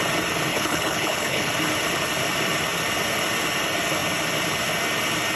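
Electric food processor motor running steadily, its blade chopping a bowl of hot peppers into a coarse mash.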